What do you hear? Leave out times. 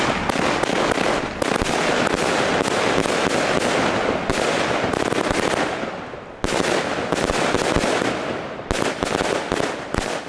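Funke Raptor Princess 100-shot, 25 mm firework cake (battery) firing.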